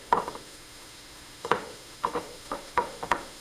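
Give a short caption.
Minced garlic frying in hot oil in a nonstick wok: a steady sizzle with irregular sharp pops and clicks.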